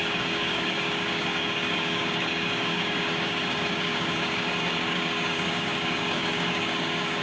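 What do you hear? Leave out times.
Lathe running steadily with its cutting tool turning down a grey plastic cylinder, throwing off long stringy shavings.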